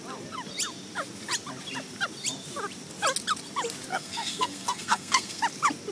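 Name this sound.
magpie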